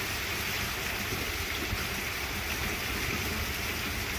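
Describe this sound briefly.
Heavy hurricane rain falling steadily on trees, plants and ground, with a low rumble underneath.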